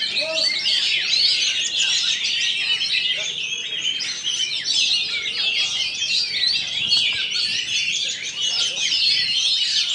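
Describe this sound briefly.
Several caged oriental magpie-robins singing at once, a dense, unbroken tangle of short high whistled notes.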